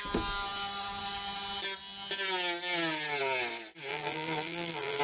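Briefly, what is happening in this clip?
Parkside cordless rotary tool with a thin cutting disc starting up with a high whine. The whine drops in pitch and wavers as the disc cuts into plastic under load.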